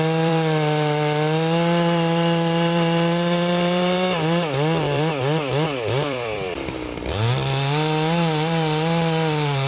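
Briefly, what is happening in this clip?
Stihl MS660 single-cylinder two-stroke chainsaw with an aftermarket cannon muffler, running at high revs under load while cutting through a large log.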